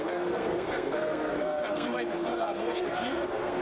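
Overlapping voices of a crowd of football supporters talking and chanting, with a few long held notes among the chatter.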